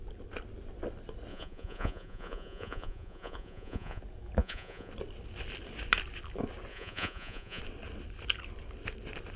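A person chewing rotisserie chicken close to the microphone, with many irregular wet mouth clicks and crackles.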